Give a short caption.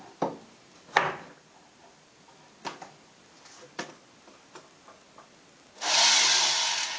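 Flexible-shaft rotary tool running in short bursts against a brass tube.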